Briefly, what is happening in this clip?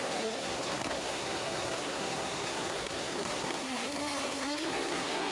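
Two drag cars, a white Volkswagen Golf and a red car, staged at the line with their engines held loud and steady.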